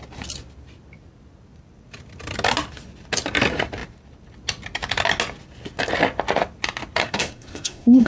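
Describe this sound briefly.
Craft scissors snipping through patterned paper in runs of short cuts with brief pauses, the paper rustling as it is handled. The scissors are decorative-edge scissors cutting a wavy edge.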